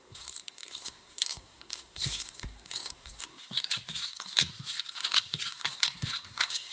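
White modeling chocolate (melted white coating chocolate mixed with corn syrup) being worked as it seizes into a dough: a run of irregular wet crackling and squishing. By the second half gloved hands are kneading and squeezing the mass as its fat seeps out.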